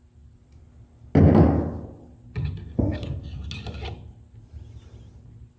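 A bent wire trigger being handled against a PVC jaw-jacker frame and hooked onto its metal eye bolt: one solid knock about a second in, then a few quicker clicks and knocks of wire and plastic over the next couple of seconds.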